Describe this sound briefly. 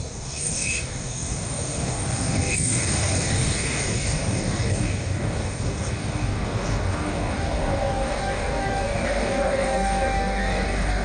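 Regional passenger train running past along the platform.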